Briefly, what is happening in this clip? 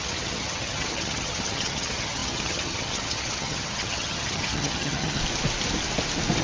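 Heavy monsoon rain falling steadily, a dense, even hiss of drops.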